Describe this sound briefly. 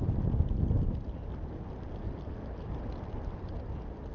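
Wind buffeting the microphone of a GoPro hanging beneath a high-altitude balloon in flight.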